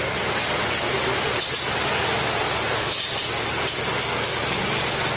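A high-pressure water jet from a hose spraying up into the air and coming down as artificial rain, hissing steadily over the steady hum of a running engine. A few brief louder gusts come about one and a half and two and a half seconds in.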